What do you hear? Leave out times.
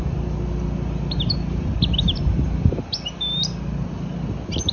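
European goldfinch giving short, high chirping calls in irregular clusters of a few notes, over a steady low hum.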